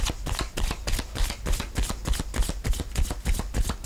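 Tarot cards being shuffled by hand: a quick run of soft clicks and riffles, several a second, as the cards slide and tap against each other.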